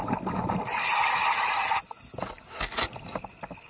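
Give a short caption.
Scuba diver breathing through a regulator underwater: hissing inhales through the demand valve alternate with bubbling, gurgling exhales, over several breaths.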